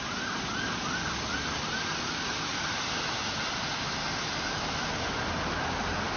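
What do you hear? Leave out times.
Ambulance response vehicle siren: a wail that sweeps up and slowly falls.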